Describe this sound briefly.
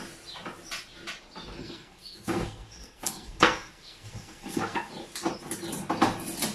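Scattered clicks, taps and small knocks of hands and a screwdriver working wires and terminals in a domestic consumer unit.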